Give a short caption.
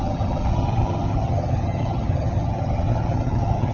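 JCB 3DX Eco backhoe loader's diesel engine running steadily under working load while the backhoe arm digs.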